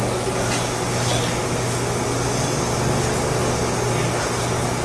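Steady low hum of running plant machinery, with a couple of faint clicks about a second in.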